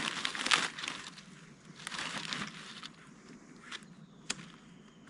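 Dry brush rustling and crunching in two spells of about a second each, then two short sharp snaps near the end.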